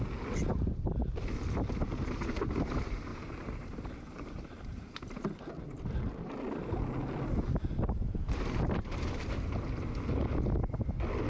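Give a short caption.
Downhill mountain bike running fast down a dirt and gravel trail: a steady rush of wind on the microphone and tyre rumble, with frequent short knocks and clatter from the bike over bumps.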